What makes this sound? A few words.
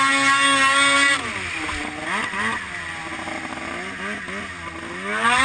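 snowmobile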